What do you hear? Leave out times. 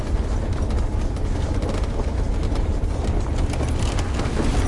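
Mercedes G500's V8 and drivetrain heard from inside the cabin as a steady low rumble while the vehicle drives over rocks, with frequent knocks and crackles from the tyres on the stones.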